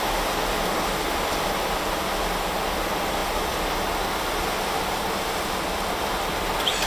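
Steady cockpit noise of an Airbus A300-600 in flight: an even rushing hiss over a low rumble. A couple of faint ticks come near the end.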